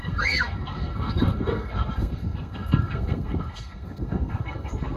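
Domestic geese honking: one loud call about half a second in that rises and falls in pitch, followed by softer calls.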